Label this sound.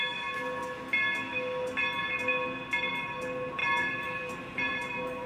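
locomotive bell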